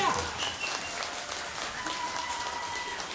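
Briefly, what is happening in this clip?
Audience applauding, with scattered whoops and cheers, right after a big band cuts off its final chord. The clapping thins out as it goes on.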